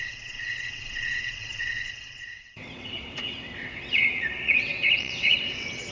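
A steady, pulsing night chorus of chirping insects that cuts off suddenly about three seconds in, followed by birdsong: many short, quick chirps.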